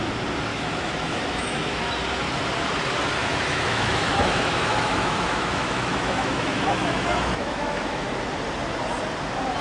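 Steady outdoor street noise, a dense hiss of traffic with indistinct voices mixed in. The upper hiss thins out abruptly about three-quarters of the way through.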